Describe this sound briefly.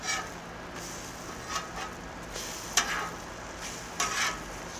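French toast sizzling on a hot flat-top griddle while a metal spatula flips the slices, with repeated short scrapes and clicks of the spatula against the cooktop.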